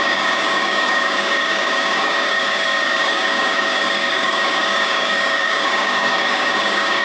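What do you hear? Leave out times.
Bench drill press running steadily with a high motor whine while a small bit is fed slowly by hand into a metal block, kept slow so the low-powered drill does not stall.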